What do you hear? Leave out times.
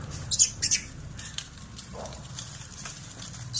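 Scattered sharp clicks, taps and scrapes of macaques clambering on and gripping a metal window grille as they are handed grapes.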